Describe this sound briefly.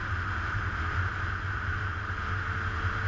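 Motorcycle cruising at highway speed, heard from a bike-mounted GoPro: a steady rush of wind over the microphone with a low engine drone underneath, holding even throughout with only slight slow shifts in engine pitch.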